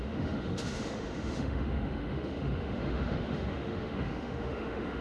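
Interior running noise of an electric passenger train: a steady rumble of wheels on the rails. A brief hiss comes about a second in.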